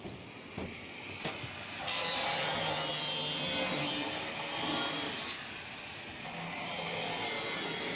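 Corded electric power saw cutting roof sheeting, a harsh continuous cutting noise that starts about one and a half seconds in, eases off briefly near the two-thirds mark and then resumes.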